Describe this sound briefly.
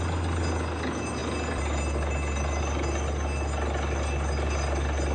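Tractor-mounted borewell drilling rig running hard: a steady, loud, pounding drilling noise over a low engine drone, while air blows water and rock slurry up out of the bore against a sack.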